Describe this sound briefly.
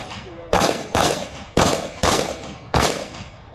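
Handgun shots fired at a run of practical-shooting targets.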